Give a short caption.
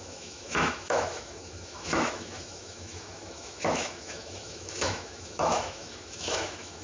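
Chef's knife cutting a green bell pepper on a wooden cutting board.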